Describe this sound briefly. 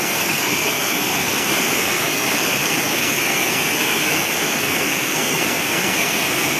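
Mountain stream rushing and splashing over rocks in small cascades.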